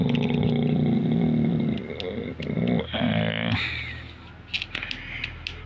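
A drawn-out, buzzy voice-like sound for about two seconds, then a short voice-like sound, then several sharp clicks of plastic keypad buttons being pressed in quick succession near the end, as letters are typed by multi-tapping.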